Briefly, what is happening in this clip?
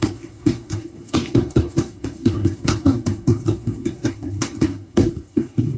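Hands patting and pressing a piece of rghaif dough flat on a wooden worktop.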